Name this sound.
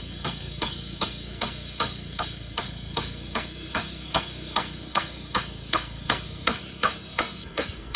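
hammer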